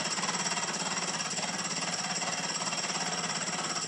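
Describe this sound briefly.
Benchtop milling machine running with a boring head spinning, taking a boring cut across the curved saddle of a model traction engine's cylinder block so that it will sit on the boiler. It gives a steady motor hum and high whine under the noise of the cutter on the metal.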